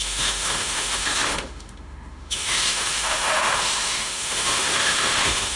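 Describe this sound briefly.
Garden hose spray gun jetting water onto a motorcycle's rear wheel and exhaust, in long spells broken by short pauses as the trigger is released.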